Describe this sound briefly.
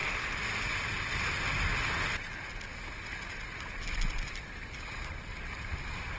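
Water rushing past a windsurf board sailing over a choppy lake, with wind buffeting the rig-mounted camera's microphone.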